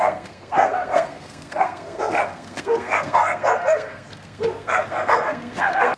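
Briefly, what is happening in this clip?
Dog barking repeatedly and loudly.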